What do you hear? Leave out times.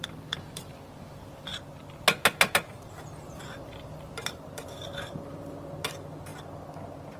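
Cooking utensil scraping and clinking against a frying pan on a camp stove, in scattered sharp clicks.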